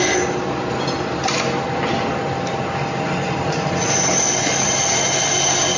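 Heavy factory machinery running steadily with a faint high whine that drops away about half a second in and comes back about four seconds in. A single sharp knock sounds about one and a half seconds in.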